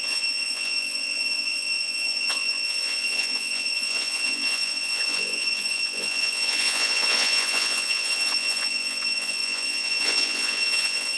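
Insects, most likely cicadas, droning steadily at one high pitch in the forest, with a brief swell of hiss about seven seconds in.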